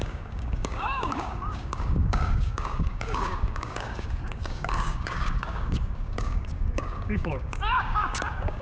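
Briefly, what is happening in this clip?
Pickleball rally: sharp pops of paddles striking a plastic pickleball, at irregular intervals throughout.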